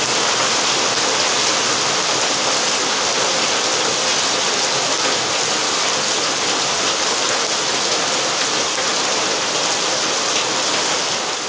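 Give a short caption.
Heavy tropical rain pouring steadily onto dense foliage and broad palm fronds, an even hiss of countless drops.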